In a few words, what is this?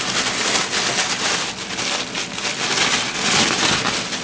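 plastic bag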